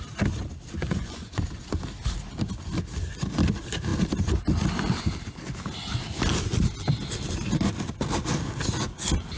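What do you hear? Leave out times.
A pleated paper cabin air filter being bent and worked by hand into its plastic housing behind the dashboard trim: irregular crinkling, scraping and small knocks of filter and hand against plastic.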